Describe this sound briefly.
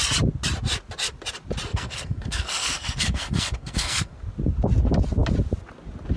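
Palette knife scraping and spreading thick oil paint across a large linen canvas in many short, repeated strokes, with gusts of wind buffeting the microphone.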